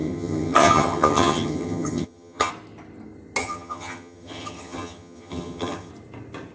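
Boiled chickpeas poured into a kadai of frying masala: a sharp clatter of the pot against the pan about half a second in over a steady sizzle that cuts off suddenly. Then a steel spoon stirring the chickpeas, with scattered clinks and scrapes against the kadai.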